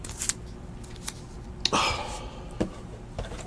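Trading cards and a cardboard hobby box being handled on a table mat: a few light clicks and taps, with a short rustling slide about two seconds in.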